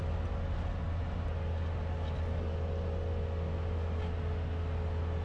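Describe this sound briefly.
Bobcat S250 skid-steer loader's diesel engine running steadily while the machine pushes snow, heard from inside the cab.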